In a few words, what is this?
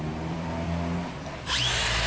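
circular saw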